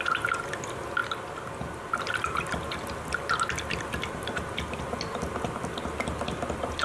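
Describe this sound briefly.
A wooden stick stirring malt syrup into water in a plastic measuring cup: faint liquid swishing and light ticks of the stick against the cup, in a few bursts.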